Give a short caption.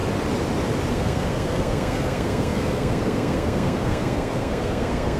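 Ocean storm: heavy, large waves and strong wind in a continuous rush of noise that swells and eases slowly.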